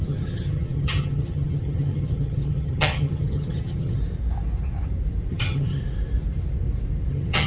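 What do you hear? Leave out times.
Small paintbrush scratching across paper as tempera paint is brushed on.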